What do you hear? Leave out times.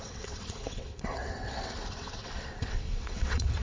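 Handling sounds on a bass boat's bow deck while a fish is played on rod and reel.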